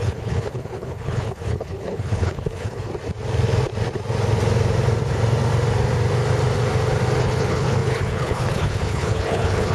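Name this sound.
motorcycle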